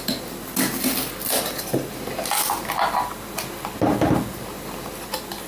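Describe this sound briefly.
Small kitchen knife cutting into a bell pepper, with peppers knocked and set down on a hard countertop.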